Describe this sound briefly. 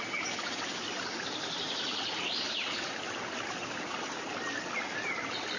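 Yarn drawn through crocheted fabric with a tapestry needle.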